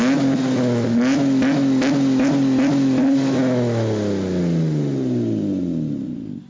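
A 2010 Honda Accord's 3.5-litre V6 breathing through an HKS Hi-Power exhaust is revved hard. It climbs fast, is held high for about three seconds, then falls slowly back to idle near the end.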